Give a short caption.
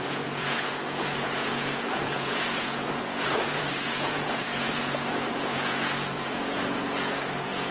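A small boat's motor running steadily under way, over the hiss of rushing water and wind.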